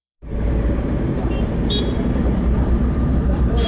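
Steady low engine-like hum under a busy background, with two short high-pitched toots, one about halfway through and one near the end.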